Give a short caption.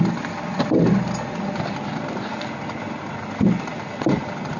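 Electric-motor cow-dung log extruder running steadily, its belt-and-pulley screw drive humming while it pushes out a log of dung.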